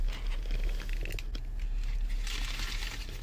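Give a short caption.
Paper crinkling and rustling with scattered sharp clicks, over a low steady hum.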